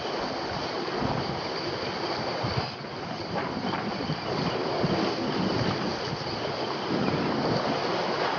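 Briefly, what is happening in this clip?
Sea surf washing and breaking over shore rocks, with wind buffeting the microphone, as a steady rushing noise.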